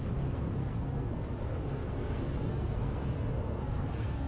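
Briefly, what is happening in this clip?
Freeman 34 catamaran running at speed: the steady drone of its outboard engines under the rush of water and spray along the hull, with some wind on the microphone.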